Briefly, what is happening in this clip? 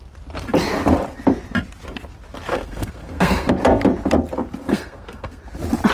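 Irregular knocks and clicks of things being handled, mixed with a few brief wordless voice sounds.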